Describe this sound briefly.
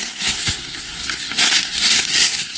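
Irregular crunching and rustling.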